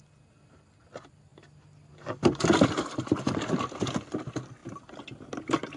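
Close, dense rustling and scraping handling noise, starting about two seconds in, with a few sharp clicks near the end.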